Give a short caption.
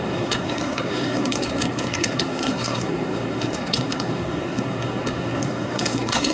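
Thin metal cutting dies clicking and clinking as they are handled and laid on a cutting plate, with cardstock shuffling and scattered taps.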